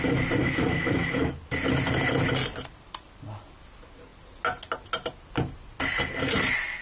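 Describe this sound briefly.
Electric drill with a masonry bit grinding into a ceramic toilet-tank lid to enlarge its hole. It runs with a rapid, regular pulsing and cuts out briefly a few times.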